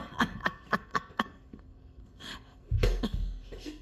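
A person coughing: a quick run of short coughs in the first second and a half, then a heavier cough about three seconds in.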